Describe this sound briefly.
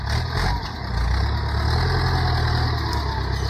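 Ford farm tractor's diesel engine working under load as its front dozer blade pushes soil.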